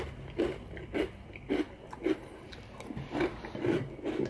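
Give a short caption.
A person chewing mouthfuls of Cocoa Puffs cereal in milk close to the microphone: many small crunches in quick succession, with the occasional clink of a metal spoon against the bowl.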